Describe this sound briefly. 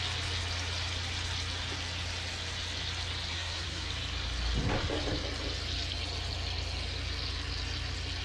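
Salmon fillets sizzling as they pan-fry in a ridged grill pan: a steady frying hiss over a low, even hum.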